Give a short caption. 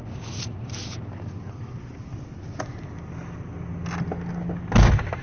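A phone being handled and set up inside a car: knocks and rubbing against the microphone.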